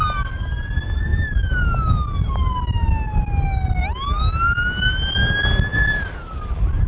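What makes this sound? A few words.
police siren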